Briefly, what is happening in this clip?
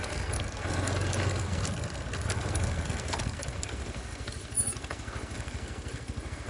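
Motor scooter ridden along the road.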